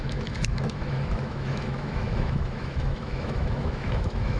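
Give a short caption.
Wind noise on a bike-mounted GoPro's microphone while cycling, with a steady low rumble and a few sharp clicks scattered through.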